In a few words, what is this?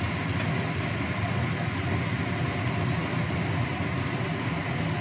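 exhaust fan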